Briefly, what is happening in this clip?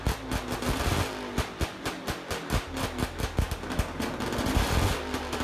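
Two-stroke engine of a homemade helicopter running on test through unsilenced expansion-chamber exhausts: a rapid, crackling stream of firing pulses, extremely loud, with a few brief swells in level. There are no mufflers yet.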